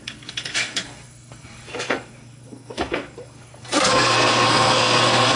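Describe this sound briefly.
A few light metallic clicks and knocks as the lathe carriage and tool post are moved by hand.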